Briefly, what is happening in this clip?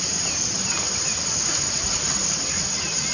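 Outdoor ambience: a steady high insect drone over a low wind rumble on the microphone, with a few faint short chirps.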